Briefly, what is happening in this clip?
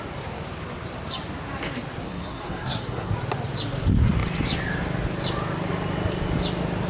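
Outdoor ambience.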